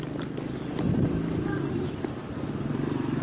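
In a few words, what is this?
motorcycle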